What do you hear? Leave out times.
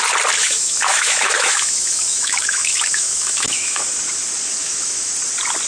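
Hands washing vegetables in a shallow stream: water splashing and sloshing in several bursts.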